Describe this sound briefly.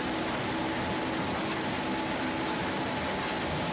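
Citrus processing machinery running steadily.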